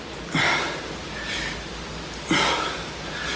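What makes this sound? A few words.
breathing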